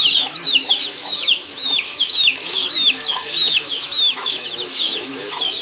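Chickens calling: a steady stream of short, high peeps, each falling in pitch, several a second, over fainter low clucks.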